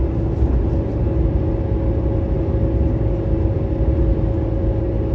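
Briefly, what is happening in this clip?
A vehicle driving: a steady low rumble with a faint steady hum.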